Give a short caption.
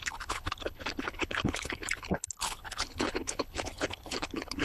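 Close-miked crunching and chewing of crispy fried food: a steady run of crackly bites and chews.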